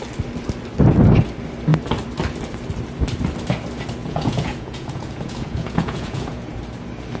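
Pembroke Welsh Corgi puppy's paws pattering and scrabbling on a hardwood floor in scattered quick taps as it chases a toy, with a heavy thump about a second in.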